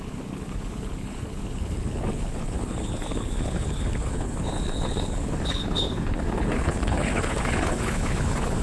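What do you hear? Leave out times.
Bajaj Chetak scooter riding along, its engine running steadily under wind buffeting on the microphone.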